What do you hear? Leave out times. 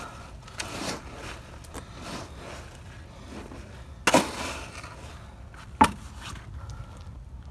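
A stir stick scraping and knocking in a bucket of wet Quikrete concrete mix as it is stirred.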